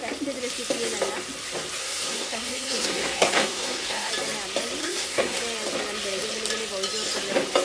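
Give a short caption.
Chopped onion, tomato and curry leaves sizzling in hot oil in a metal pot, stirred hard with a perforated steel ladle that scrapes and knocks against the pot in repeated strokes. This is the onion-tomato base frying down before the pumpkin goes in.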